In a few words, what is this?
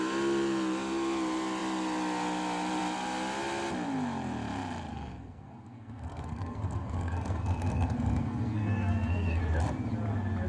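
pulling truck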